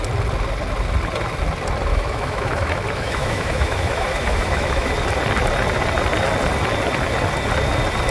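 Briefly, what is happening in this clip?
Motorcycle engine running while riding an unpaved gravel track, with wind and tyre noise over the microphone.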